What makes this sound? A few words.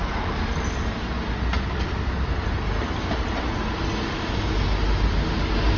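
tram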